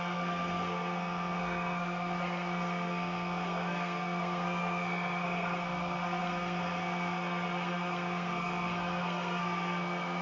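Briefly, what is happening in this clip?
Seawater desalination plant machinery running: the electric motors and high-pressure pumps of the desalination units give a loud, steady hum with several constant tones, a low one and a higher whine.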